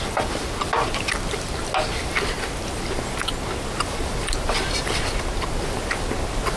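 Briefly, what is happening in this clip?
Close-up chewing and crunching of a vegetable wrap with spicy pork, with irregular crisp crunches as fresh leaves and vegetables are bitten.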